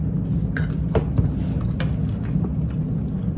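Eating at the table: chewing and a few short clicks of forks and a knife against plates, over a steady low hum.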